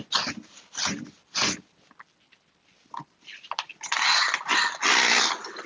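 A few short paintbrush strokes brushing over a painted wooden wardrobe door, then, after a pause, a hand-pump spray bottle misting water onto the paint in several quick hisses near the end.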